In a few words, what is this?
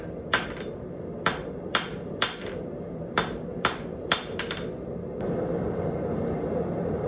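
hammer and anvil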